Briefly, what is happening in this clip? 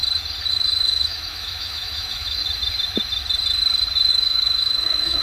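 Night insects trilling steadily at a high pitch.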